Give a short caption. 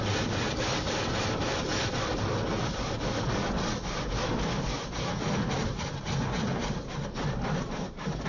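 Automatic car wash's rotating cloth brushes slapping and scrubbing across a car's windshield, with water spraying, heard from inside the car.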